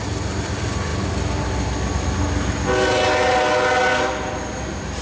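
Loaded ballast train rolling past with a steady low rumble of wheels and cars. About three seconds in, a train horn sounds a chord for about a second and a half and then cuts off.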